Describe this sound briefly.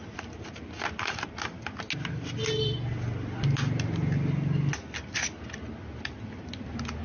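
Small plastic clicks and taps of a Canon EOS M200 camera body being handled: the body cap twisted off, the lens mounted and the battery door opened. There is a low background rumble at times.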